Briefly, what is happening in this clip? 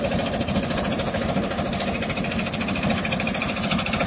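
A steady, fast mechanical rattle that runs without a break.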